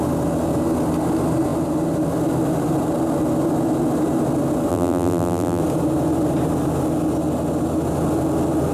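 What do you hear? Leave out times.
Airliner cabin noise in flight: the steady drone of the engines and rushing air, with a low hum that does not change.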